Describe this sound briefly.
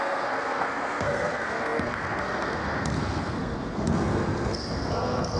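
Basketball game on a hardwood gym court: the ball bouncing, sneakers squeaking in short high chirps, and players' voices calling out across the hall.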